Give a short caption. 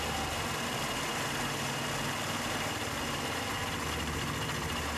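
Italika WS150 scooter's 150 cc single-cylinder four-stroke engine running at a steady idle just after being started.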